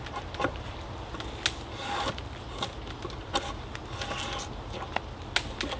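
A drawknife peeling bark off a log on a sawhorse, in short scraping strokes with sharp clicks, roughly one every half to one second and unevenly spaced.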